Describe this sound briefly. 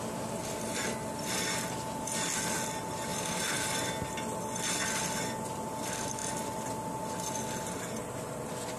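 Steady mechanical running noise with a constant whine.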